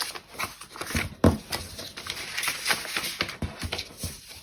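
Paper envelope with banknotes inside rustling and crinkling as it is pressed flat on a desk and its flap folded and tucked in, with a thump about one and a half seconds in.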